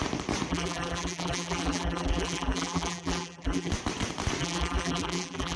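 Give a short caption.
Strings of firecrackers going off on a street: a dense, rapid, continuous crackle of bangs.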